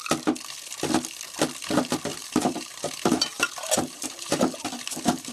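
Stainless-steel bowls and plates clinking and clattering against each other as they are washed and stacked by hand, in quick irregular clanks, with some splashing of water.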